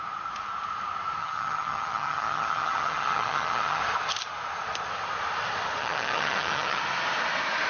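Electric locomotive hauling passenger coaches approaching and passing close by: wheel and rail noise growing steadily louder, with a steady high-pitched hum over it. One sharp click sounds about halfway through.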